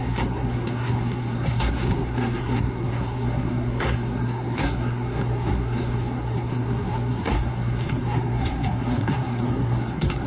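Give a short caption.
Rolling pizza cutter knocking and clacking against metal pans and a steel counter while pizzas are sliced: sharp, irregular knocks, about a dozen or more, over a steady low machine hum.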